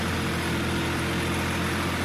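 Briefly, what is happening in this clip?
Tractor diesel engine running steadily and loud, heard close from the driver's seat as the tractor pulls a disc harrow across the field.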